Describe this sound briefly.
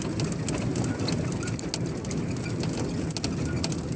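Steady motor-vehicle engine and road rumble, with indistinct voices in the background.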